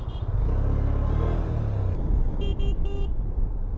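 Motorcycle engine running with road and wind noise while riding in traffic. A vehicle horn gives three quick toots about two and a half seconds in.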